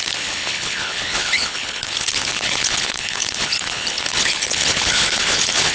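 Scattered sharp clicks and light taps from truck headlight parts and tools being handled, over a faint, steady high hiss.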